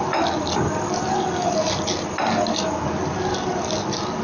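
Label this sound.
kneading on plate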